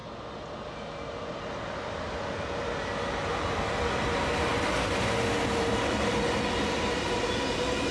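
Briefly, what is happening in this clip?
A train passing.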